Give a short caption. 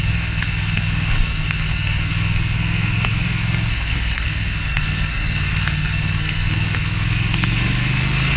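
Triumph Thruxton RS's 1200cc parallel-twin engine and exhaust, heard from the rider's seat at town speeds, the engine note rising and falling with the throttle.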